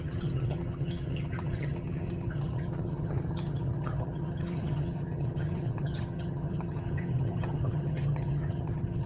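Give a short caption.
Reef aquarium's water circulation running: a steady low pump hum under small drips and trickles of water.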